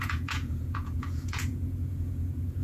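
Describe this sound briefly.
Scattered light clicks and knocks of a hard plastic toy gel blaster being handled and turned over in the hands, about eight in all.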